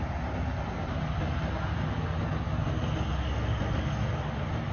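Road traffic dominated by heavy truck diesel engines running steadily as vehicles pass, a continuous low engine hum with road noise.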